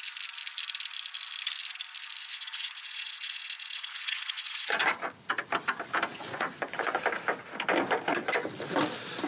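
A Phillips screwdriver backing out the long headlight adjuster screw on a Ford Super Duty headlamp. A fast, thin ticking for several seconds, then irregular clicks and knocks of the plastic headlight housing as it is worked free.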